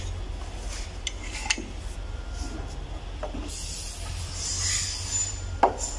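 Small metal parts being handled by hand: scattered light clicks and clinks, the sharpest near the end, with a soft hiss lasting about two seconds midway, over a steady low hum.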